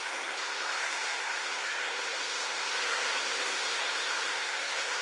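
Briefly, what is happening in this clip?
A pack of radio-controlled off-road racing cars running together, their small motors whining and rising and falling in pitch as they accelerate and brake, several overlapping at once.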